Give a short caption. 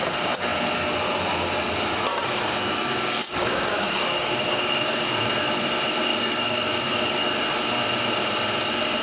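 Steady machinery noise of a net-weight pail-filling line: a constant whirring hiss with a few faint steady hums over it.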